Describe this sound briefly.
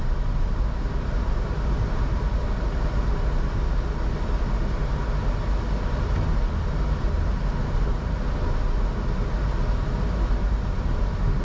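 Car driving, with a steady low road and engine rumble.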